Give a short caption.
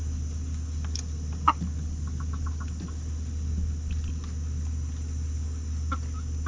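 Chickens clucking in short, scattered calls while they feed, with a few sharp clicks in between.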